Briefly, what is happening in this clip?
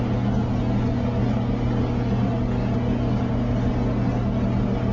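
Treadmill motor and belt running with a steady low hum while someone walks on it.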